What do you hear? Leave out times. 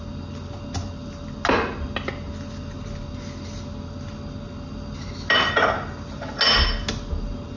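Kitchenware clinking while cooking.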